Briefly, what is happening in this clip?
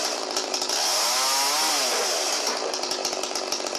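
Two-stroke chainsaw with its throttle held open, running at high revs.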